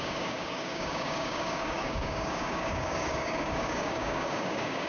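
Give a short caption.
Twin-engine Airbus A320-family jet airliner on final approach and landing: a steady engine hum that grows steadily louder as it comes in.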